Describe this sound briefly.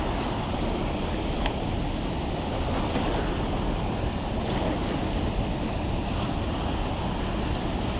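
Steady rush of white water pouring out through a dam spillway, with wind buffeting the microphone.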